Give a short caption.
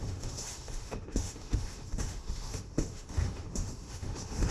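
Hands mixing and squeezing wet pizza dough.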